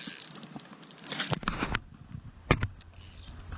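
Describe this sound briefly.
Handling noise on a chest-mounted GoPro: rubbing, scattered clicks and a few hard knocks.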